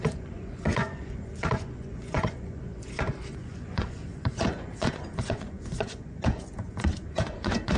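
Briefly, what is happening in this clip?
Heavy cleaver chopping soft boiled potatoes on a wooden cutting board.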